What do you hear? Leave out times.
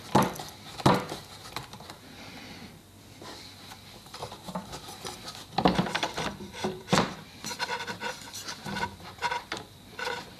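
Work noises from clamping a glued hardwood cot panel.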